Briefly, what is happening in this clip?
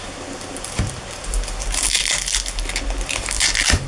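Hook-and-loop (Velcro) fastener on an elastic wristband being pulled apart in a few short rasping rips.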